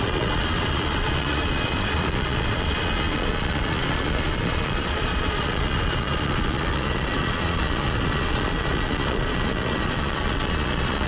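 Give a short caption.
Steady rush of airflow over an ultralight sailplane's canopy, heard inside the cockpit in gliding flight, with a few faint thin tones that drift slightly in pitch.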